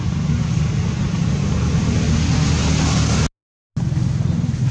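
Road vehicle going by: a low engine hum under a hiss that swells as it passes. The sound drops out completely at an edit about three and a half seconds in, then resumes.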